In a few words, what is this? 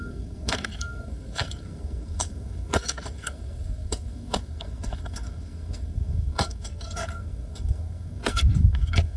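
digging tool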